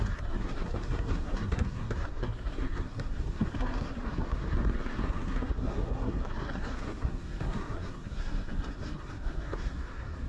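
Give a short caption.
Mountain bike descending a rocky dirt trail, heard from a rider-mounted camera: wind buffeting the microphone, with the tyres crunching over loose gravel and the bike rattling over rocks.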